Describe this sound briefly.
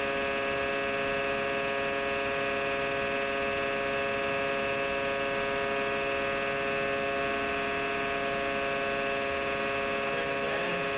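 Steady electric hum with several fixed tones from a concrete compression testing machine's hydraulic unit, running while the machine slowly loads a concrete cylinder that has not yet cracked.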